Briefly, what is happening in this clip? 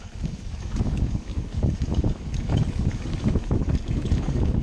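Mountain bike ridden fast down a dirt trail: heavy wind noise buffeting the camera microphone, with the bike rattling and knocking over the rough ground and tyres rumbling on dirt.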